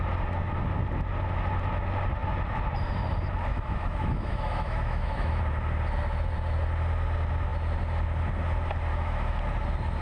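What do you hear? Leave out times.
Steady engine drone of a motorcycle riding right alongside, over constant wind and road rush from a racing bicycle moving at speed. The engine's low note shifts in pitch a few times as it changes speed.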